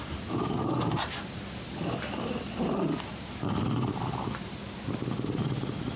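Small dog growling in several short, rumbling bouts while tugging on a rope toy: a play growl during tug-of-war.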